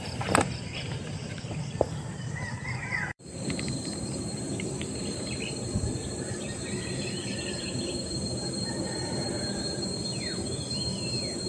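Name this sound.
insects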